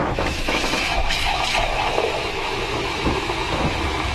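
Freshly poured champagne fizzing in an enamelled pot on the stove: a faint, steady hiss of bursting bubbles.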